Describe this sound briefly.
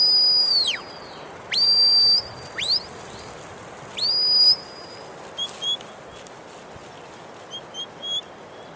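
A shepherd's whistled commands to a working Border Collie. First comes a run of long, level, high whistle blasts, one of them lower in pitch.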